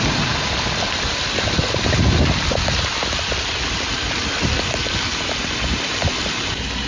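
Heavy rain falling on wet solar panels: a steady hiss with scattered drops ticking. There is a low rumble of wind on the microphone about one and a half to two and a half seconds in.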